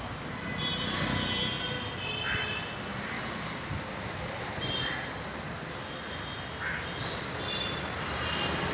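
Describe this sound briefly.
Steady city street traffic noise with passing vehicles, and a few short high-pitched calls or chirps scattered through it.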